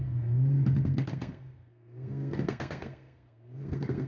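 A car engine running and being revved, its exhaust crackling and popping in three quick rattling bursts as the revs drop, with the engine idling in between.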